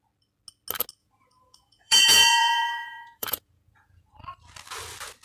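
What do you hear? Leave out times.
Metal parts of a Lieyuwang HD6000 spinning fishing reel being handled: a small click.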